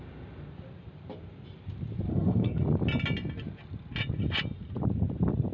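The home-built backhoe's engine running, a steady low rumble that turns much louder and rougher about one and a half seconds in, with a few sharp higher-pitched sounds over it in the second half.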